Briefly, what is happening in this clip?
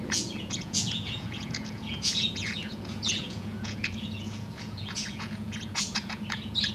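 Budgerigar warbling: a rapid, irregular chatter of short chirps, clicks and squeaks.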